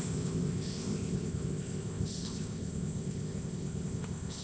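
A steady low engine hum, with a thin steady high whine over it and brief high hisses about every second and a half.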